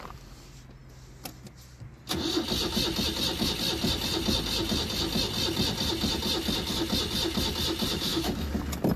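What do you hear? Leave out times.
Citroën 2CV's starter motor cranking its air-cooled flat-twin engine, which does not catch.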